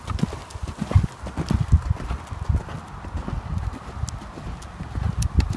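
Horse cantering on a sand arena: a steady run of soft, dull hoofbeats.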